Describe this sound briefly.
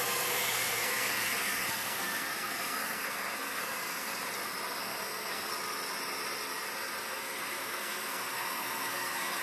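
Ellis 3000 metal-cutting band saw with a 220-volt three-phase motor, running steadily.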